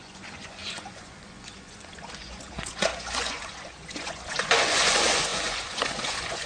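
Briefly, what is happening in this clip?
A tiger splashing in a pool.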